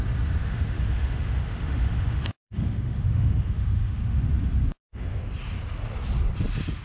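Wind buffeting an outdoor camera microphone: an uneven low rumble, broken twice by brief silent cuts.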